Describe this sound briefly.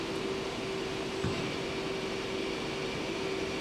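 Steady machine hum with one constant tone from a running Hardinge SR 150MSY CNC turning center.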